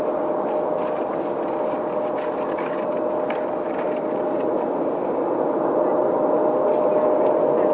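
Airliner jet engines running at taxi power: a steady rushing hum with one held whine in it, growing slightly louder about five and a half seconds in.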